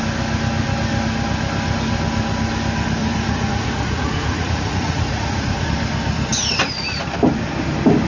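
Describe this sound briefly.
An engine runs steadily at idle. Sharp knocks of heavy logs against the steel log deck come through it.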